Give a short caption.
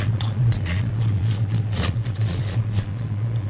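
Utility knife slicing through packing tape on a cardboard shipping box, with short scrapes and rustles as the cardboard flaps are pulled open, over a steady low hum.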